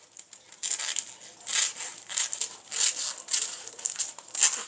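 Scissors snipping lengthwise through a clear plastic roasting sleeve, with the film crinkling. The short cuts start about a second in and come about two a second. The cook reckons the scissors probably want a little sharpening.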